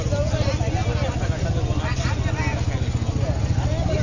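A small engine idling steadily, an even low pulsing rumble, with voices talking underneath.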